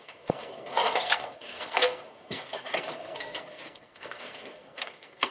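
Scattered clicks, scrapes and rustling from someone moving about and handling things, busiest about one and two seconds in, with a pair of sharp clicks near the end.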